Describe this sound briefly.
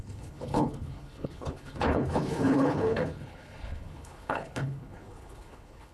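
Wood fire crackling under a large pan, with scattered sharp pops and snaps.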